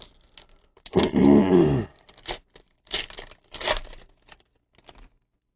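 Foil Pokémon booster-pack wrapper crinkling and tearing as it is ripped open by hand, in several separate bursts. About half a second in, a short low hum sounds over it.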